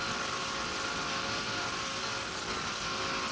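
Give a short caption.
Race powerboat's engine running steadily at speed, a constant drone with a loud rush of wind and water over it.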